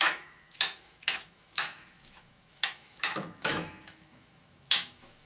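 Metal spoon tapping and clinking against a stone-coated non-stick frying pan while spreading raw chicken pieces, about nine separate irregular taps.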